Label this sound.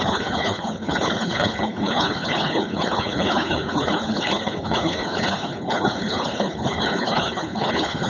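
diesel locomotive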